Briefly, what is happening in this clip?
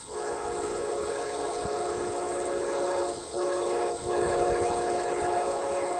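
A locomotive horn sounding a steady multi-note chord from a train not yet in sight.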